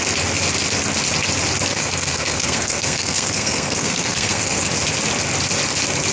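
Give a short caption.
Steady rain falling on wet pavement: an even hiss of many drops striking the hard, wet surface.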